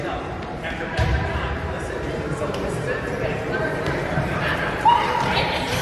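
Indistinct voices echoing in a large gym, with a low thud a little over a second in and a short, sharp, louder sound about five seconds in.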